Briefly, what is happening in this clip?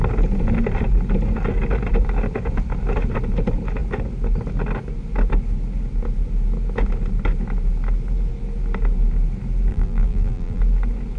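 Jeep engine running at crawling speed on a rough dirt trail, with frequent knocks and rattles from the body jolting over bumps.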